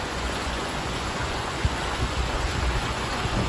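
Steady rush of floodwater flowing across a street.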